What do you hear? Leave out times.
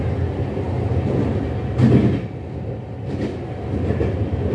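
Train running at speed, heard from an LHB Vistadome coach: a steady rumble of wheels on rail, with a few sharper knocks as the wheels pass over joints and points.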